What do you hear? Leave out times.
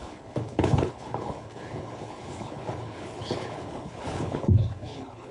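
Rustling of clothing and scattered knocks as a boy shifts and handles hoodies in a bathtub.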